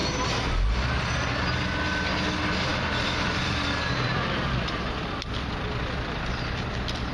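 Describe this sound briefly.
Crane truck's diesel engine running steadily.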